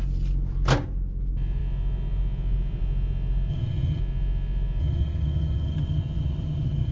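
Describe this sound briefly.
A few clicks and knocks.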